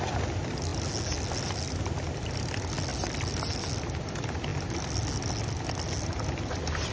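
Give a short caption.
Steady rain pattering on a pond's surface.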